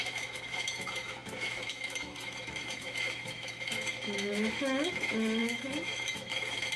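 Ice clinking and rattling against a glass as an iced drink is stirred, a quick irregular run of light clicks.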